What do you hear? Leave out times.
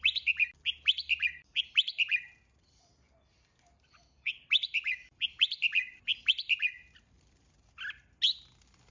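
Red-whiskered bulbul singing.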